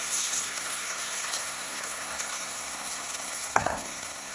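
Batter-coated mussels sizzling loudly in a hot nonstick pan, freshly poured in. There is a brief thump about four seconds in, and the sizzle cuts off suddenly near the end.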